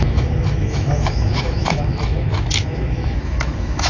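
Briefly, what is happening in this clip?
Irregular clicks and small snaps of hand tools on a hard plastic telephone housing, as pliers and a screwdriver work at it and pry it apart, over a steady low hum.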